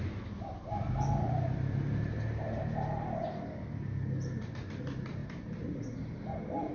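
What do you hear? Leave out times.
A dove cooing.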